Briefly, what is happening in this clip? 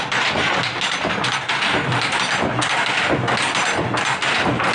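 Wooden handloom being worked.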